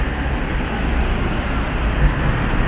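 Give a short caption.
Street traffic: a steady rumble of passing vehicles, slowly growing louder.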